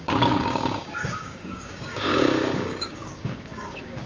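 A man snoring loudly in his sleep: two long, rough snores about two seconds apart.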